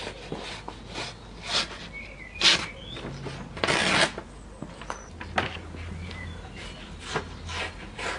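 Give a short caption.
A large sheet of paper being creased and torn along a fold: a run of short rubbing and rustling strokes.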